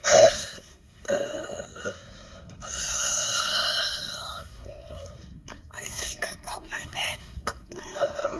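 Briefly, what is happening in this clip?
A child making mock wheezing vocal noises for a toy.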